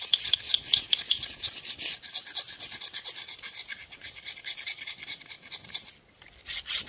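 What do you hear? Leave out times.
Repeated scraping and rubbing strokes.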